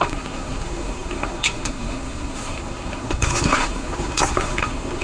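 Scattered sharp clicks and clinks, about five or six, over a faint steady hiss, the loudest cluster about three seconds in.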